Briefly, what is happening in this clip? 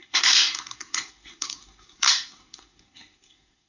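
Light clicks, taps and rustling as hands handle small screws, wires and a plastic lamp holder on a wooden board.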